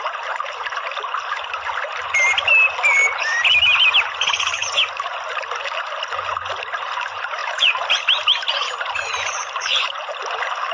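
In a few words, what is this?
thrush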